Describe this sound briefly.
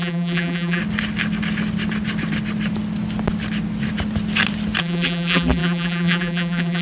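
Guinea pigs chewing and crunching chopped vegetables, with scattered sharp clicks and short rustles in the hay, over a steady low hum.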